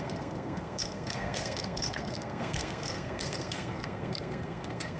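Poker chips clicking against each other as a player gathers and stacks a pile of chips: a run of irregular sharp clicks, several a second.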